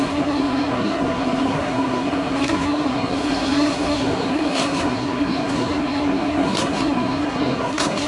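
Kitchen knife cutting through a leek onto a wooden cutting board: a handful of sharp, separate knocks a couple of seconds apart, over a steady background hum.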